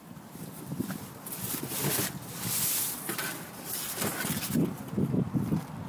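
Rummaging through a large plastic trash bin: rustling of trash and bags, then a run of knocks and clatters, and one sharp knock near the end.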